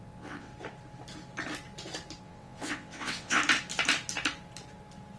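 Dog nosing and pawing at a wooden Nina Ottosson Dog Turbo puzzle: a run of light wooden clicks and clatters as the pieces are pushed, busiest and loudest about three to four seconds in.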